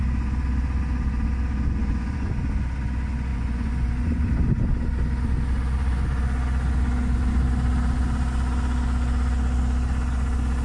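Sappers AP88 mini combine harvester running steadily close up while its unloading auger pours grain into a trailer: a loud, even engine and machinery drone.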